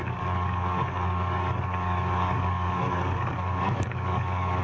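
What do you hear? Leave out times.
Racing powerboat's engine running hard at high revs, its pitch wavering up and down as the boat crosses the chop, under a steady rush of wind and water.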